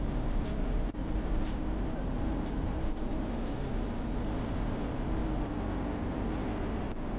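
Hyundai Universe Xpress Prime coach under way, heard from inside the cabin: a steady rumble of engine and road noise.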